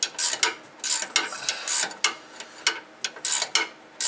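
18 mm ratcheting wrench clicking in quick, uneven strokes, several a second, as it turns a nut on a steering-linkage stud.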